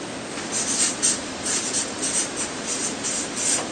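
Marker pen writing a figure on flip-chart paper: about a dozen short, scratchy strokes starting about half a second in.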